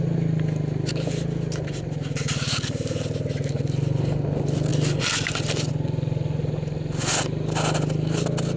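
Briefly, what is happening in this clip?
A small engine runs steadily on the move along a forest trail, under brief bursts of brush and twigs scraping and crackling.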